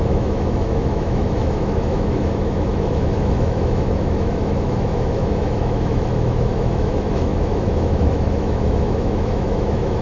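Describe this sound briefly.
Irish Rail 22000 class diesel multiple unit running, heard from inside the passenger carriage: a steady low drone from the train in motion.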